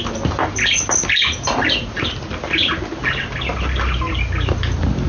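Kitten scrabbling and wrestling with toys on a wooden floor: quick scratchy rustles and light taps, busiest in the first two seconds, thinning out later over a faint low rumble.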